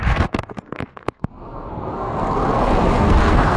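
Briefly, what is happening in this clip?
Whitewater rapid rushing around a kayak.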